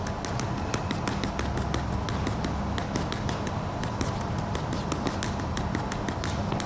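Hand-made ink marking tool tapping and dabbing on paper, irregular quick taps, a few each second, over a steady background hiss and hum.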